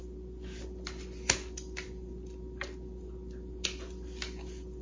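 Tarot cards being handled on a table: scattered light clicks and taps at an uneven pace, the sharpest about one and a half seconds in, over a steady low electrical hum.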